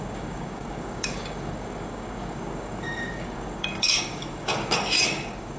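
A metal spoon tapping and clinking against glass bowls: one light tap about a second in, a faint glass ring near the middle, then a quick cluster of clinks in the second half.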